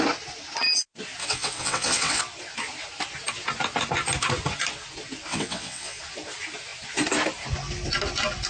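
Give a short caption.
Irregular metallic clicks, clinks and knocks of metal parts and hand tools being handled while taking apart an old air compressor.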